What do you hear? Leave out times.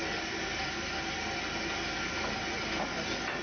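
Steam hissing steadily from LNER A4 Pacific locomotive 60007 Sir Nigel Gresley.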